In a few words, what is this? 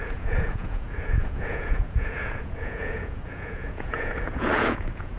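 duck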